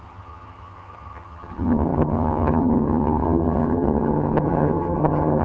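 A motor vehicle's engine comes in loud about two seconds in and accelerates, its pitch rising for about a second and then holding steady.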